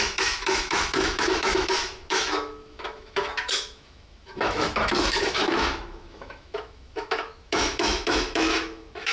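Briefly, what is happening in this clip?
Angle grinder with a thin disc running on the sheet-metal blower housing.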